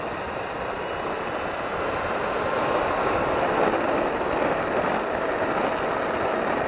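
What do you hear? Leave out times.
Electric skateboard riding on asphalt: a steady rolling rumble of the wheels and road noise that grows a little louder as the board gathers speed.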